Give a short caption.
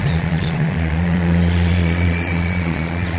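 Steady low outdoor rumble with a faint high whine of a micro FPV quadcopter's brushless motors flying at a distance. The whine rises and falls gently in pitch as the throttle changes.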